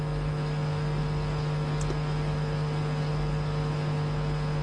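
Steady low electrical hum with several overtones. A faint tick about two seconds in.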